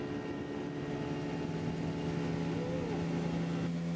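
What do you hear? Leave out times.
Small outboard motor on an inflatable boat running steadily under way, a constant engine note.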